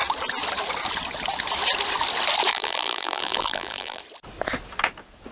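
Rippling water trickling and splashing, cutting off abruptly about four seconds in, followed by a single sharp click.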